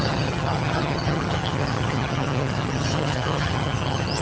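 Outdoor ambience: a steady low hum under a wash of background noise, with small birds chirping and a few quick chirps near the end.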